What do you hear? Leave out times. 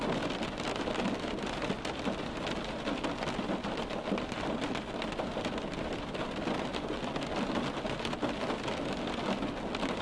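Steady rain falling on window glass, with a few louder drop taps now and then.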